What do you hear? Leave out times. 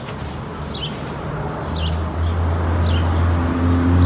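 A passing engine.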